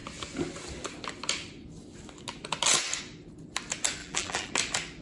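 Mossberg 500 pump-action shotgun being worked by hand: scraping and clicks as it is handled, one loud clack about halfway through, then a quick run of metallic clicks.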